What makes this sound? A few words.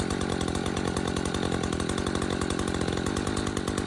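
chainsaw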